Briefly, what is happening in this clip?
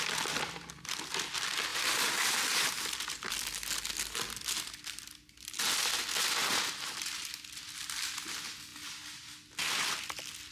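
Crinkling and rustling of paper or plastic packaging being handled close by, in several loud bouts with short pauses between them.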